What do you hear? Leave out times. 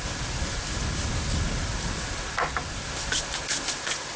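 Sharp wooden knocks and clicks as a shaped wooden patch piece is pressed into and lifted out of the broken felloe of a wooden cartwheel.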